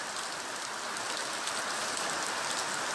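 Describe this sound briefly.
Heavy rain falling on a flooded dirt street, a steady hiss.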